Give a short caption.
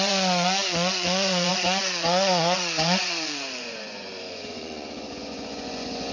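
Stihl 044 two-stroke chainsaw cutting through a large log at full throttle, its pitch dipping and recovering over and over under load.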